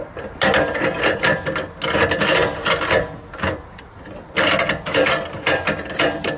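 Metal clicking and clanking in two spells of about three seconds each, from a portable sawmill's log dog clamps being worked by hand to grip the log.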